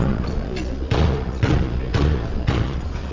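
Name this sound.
basketball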